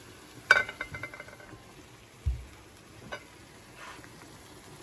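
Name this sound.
frying food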